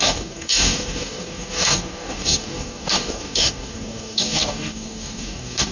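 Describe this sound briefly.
Metal spatula scraping and clanking against a steel wok during stir-frying.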